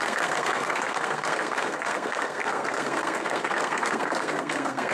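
Crowd applauding: many hands clapping at once, dense and steady, thinning out near the end.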